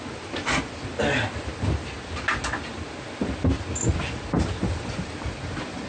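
Scattered clinks and knocks from an aluminium pot and lid being set on a clay wood-fired stove and from footsteps on a plank floor, the sharpest clink about two seconds in. A steady hiss runs underneath.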